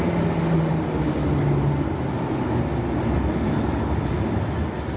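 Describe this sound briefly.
London Underground tube train running.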